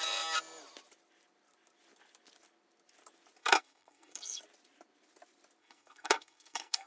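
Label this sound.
wood lathe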